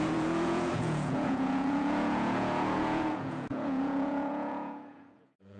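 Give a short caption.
Rally car engines revving hard as the cars take bends on a mountain road, the pitch climbing and dropping again and again through the gears and corners.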